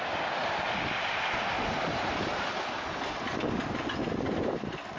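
Blue Streak wooden roller coaster train running over its wooden track: a steady rumble, with the clatter of wheels on the track growing louder from about three and a half seconds in.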